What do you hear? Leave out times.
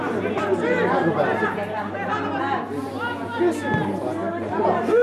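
Several spectators' voices overlapping in indistinct chatter close to the microphone, with no single voice standing out.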